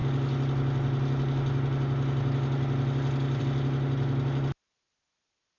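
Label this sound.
vehicle engine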